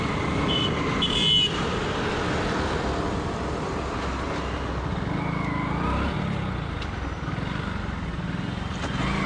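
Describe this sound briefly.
Hero Glamour 125 cc single-cylinder four-stroke motorcycle engine running under way in traffic.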